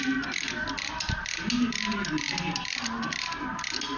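Hand ratchet driver clicking in quick bursts, about three a second, as it is worked back and forth to run a bolt into a motorcycle engine casing.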